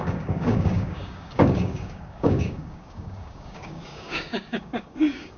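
Sheet metal of a stripped 1968 Dodge Charger body banging against a stock car chassis as it is pushed down for a test fit: two loud knocks about a second apart, then a quick run of lighter taps and clanks near the end. The body is hitting the chassis and roll-cage bars where it does not yet clear.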